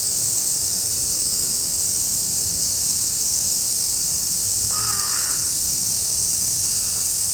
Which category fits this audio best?
Soundscapes > Urban